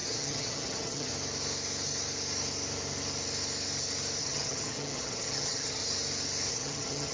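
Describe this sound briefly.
Gravity-feed air spray gun hissing steadily as it sprays colour paint onto a car body.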